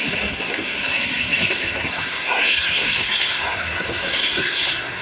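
Empty container flatcars of a freight train rolling past: a continuous rumble and irregular clatter of wheels on the rails, with high metallic squealing over it.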